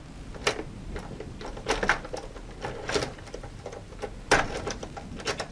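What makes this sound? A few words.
door lock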